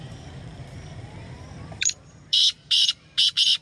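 Male black francolin calling: a short opening note about halfway through, then four loud, harsh notes in quick succession, roughly half a second apart.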